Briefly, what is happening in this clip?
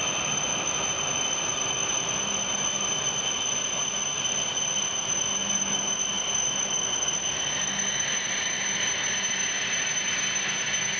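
Hokuriku Shinkansen train running, heard from inside a passenger car: a steady rush of wheel and air noise with a faint high whine.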